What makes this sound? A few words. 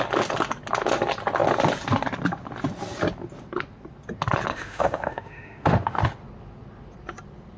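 detergent bag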